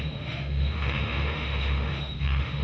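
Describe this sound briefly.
Mikado Logo electric RC helicopter flying, its rotor and motor making a steady high whine.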